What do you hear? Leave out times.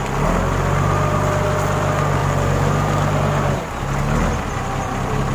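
Large forklift's engine idling steadily.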